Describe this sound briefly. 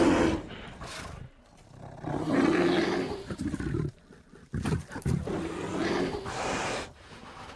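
Black bear growling and roaring in a string of loud bouts of varying length, with short pauses between them.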